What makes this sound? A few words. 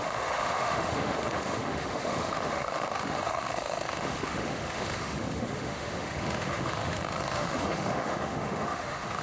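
helicopter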